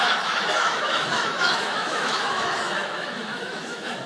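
Audience laughing after a punchline, the laughter dying down gradually.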